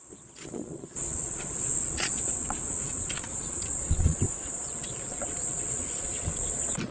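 Steady, high-pitched insect chirring that starts abruptly about half a second in and cuts off suddenly near the end, with a brief low thump about three and a half seconds in.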